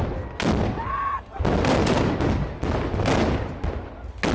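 Carnival black-powder muskets firing: a rapid run of six or so loud blasts, each trailing off, roughly half a second to a second apart.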